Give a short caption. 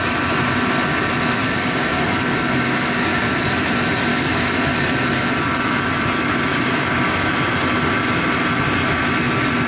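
Endress diesel forced-air heater running with its burner lit: a steady roar of fan and flame with a constant hum, as the fuel-pump pressure is set against a gauge.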